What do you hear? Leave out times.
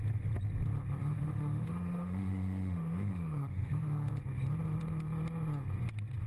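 ATV engine running loud, its pitch rising and falling again and again as the throttle is opened and eased off over the trail.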